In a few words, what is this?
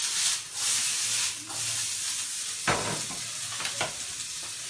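frying pan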